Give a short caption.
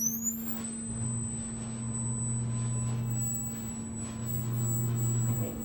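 Induction heater running as it heats steel oil-filter canisters.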